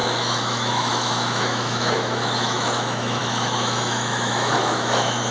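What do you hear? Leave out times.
Radio-controlled cars racing on a dirt track: short motor whines come and go as the cars pass.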